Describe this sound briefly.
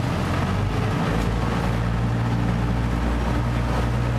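Sightseeing boat's engine running steadily, a loud low hum with a hiss of water over it, heard from inside the boat's cabin.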